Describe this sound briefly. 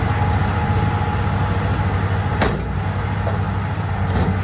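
Bulldozer's diesel engine running steadily at work, a continuous low drone.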